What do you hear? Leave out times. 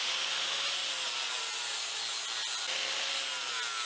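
Angle grinder with an abrasive disc grinding down a laminated zebrawood axe handle blank. Its motor pitch sags and rises as the disc bites into the wood.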